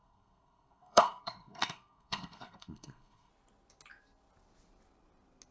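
Several sharp clinks and knocks of a drinking glass being handled, the loudest just over half a second in, followed by a few fainter clicks.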